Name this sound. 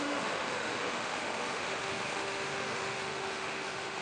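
lawn mower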